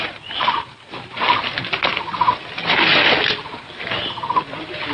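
A bird calling over and over with short chirps, about one a second. Rustling and a few sharp clicks come in the middle, the loudest part about three seconds in.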